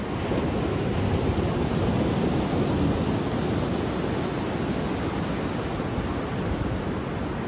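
Ocean surf breaking and washing up a sandy beach: a steady rushing noise that swells about half a second in and eases off slightly after about four seconds.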